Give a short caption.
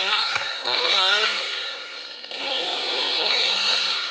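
Stihl top-handle chainsaw revved in repeated bursts, each climbing to full speed and falling back.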